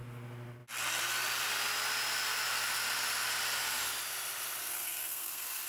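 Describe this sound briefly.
A heavy hickory slab knocks down onto a wooden workbench with a short rough thud.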